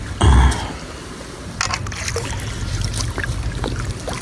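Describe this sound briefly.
A carp being landed in a landing net.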